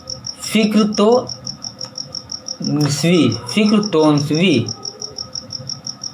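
A cricket chirping steadily in the background: a rapid, even train of short high-pitched chirps at one pitch, several a second.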